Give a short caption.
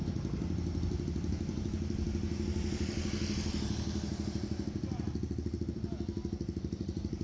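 Street traffic dominated by motorcycles.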